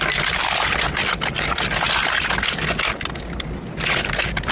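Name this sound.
plastic packet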